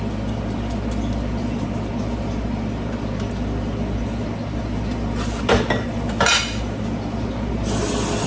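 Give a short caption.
Kitchen utensils, glass bowls and jars clinking and knocking against dishes and pots, a few sharp clinks spread out over a steady low hum.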